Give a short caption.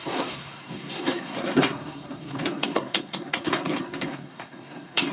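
A spoon stirring and scraping food frying in an aluminium pressure-cooker pot: many quick knocks and scrapes against the pot over a steady sizzle.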